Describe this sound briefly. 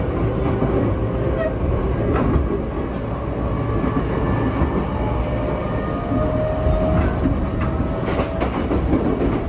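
JR E233-7000 series commuter train running at speed, heard from inside the car: a steady rumble of the wheels on the rails and a few scattered sharp clicks from the track. Over this sits the whine of the Mitsubishi IGBT-VVVF inverter and traction motors, several thin tones rising slowly in pitch.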